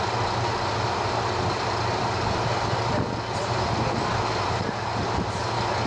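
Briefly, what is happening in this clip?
KiHa 40 series diesel railcar running and pulling away from the platform, its engine a steady hum over a constant rushing background.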